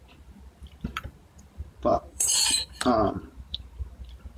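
A metal fork clinking and scraping against a dish as salad is picked up and eaten, with a few light clicks about a second in. About halfway through comes a loud breathy rush, followed by two brief murmured vocal sounds.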